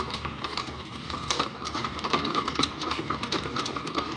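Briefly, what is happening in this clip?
Plastic wheels of a child's push-along ride-on toy car rolling over a concrete path.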